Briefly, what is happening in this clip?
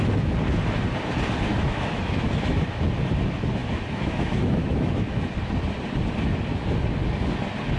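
Running noise of an LHB passenger coach at speed, heard from the coach itself: a steady rumble of wheels on rail with a few sharp clicks from rail joints.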